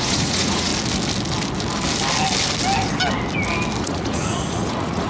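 Bar-headed geese giving a few short, faint honking calls over a steady outdoor hiss, with a single sharp click about two and a half seconds in.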